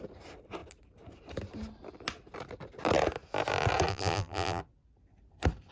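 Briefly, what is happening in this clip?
Lid of a plastic takeout bowl being pried open by hand.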